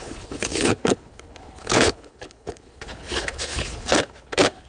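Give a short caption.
A white plastic winter-sowing container being pulled open and handled.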